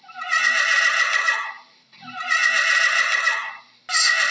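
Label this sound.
horse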